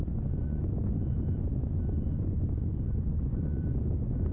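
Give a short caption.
Airflow rushing over the microphone of a camera on a hang glider in flight, a steady heavy buffeting.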